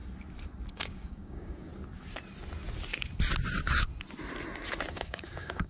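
Handling noise from hands working on a hooked catfish: scattered small clicks and scrapes, with a louder cluster of knocks about three and a half to four seconds in.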